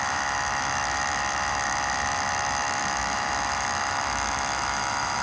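Outin Nano portable espresso machine's electric pump running with a steady high buzz as it forces an espresso shot through a capsule. It cuts off suddenly near the end as the shot finishes and the machine stops.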